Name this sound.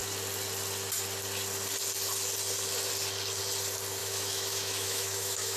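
frying food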